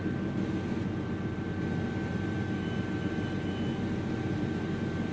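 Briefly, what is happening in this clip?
Steady low drone of running machinery, with a faint steady whine above it.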